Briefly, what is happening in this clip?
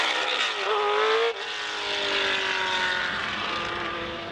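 Historic Formula 1 car engines at full throttle, one car after another, each note climbing in pitch and dropping back at every upshift. The sound changes abruptly several times as one car's run gives way to the next.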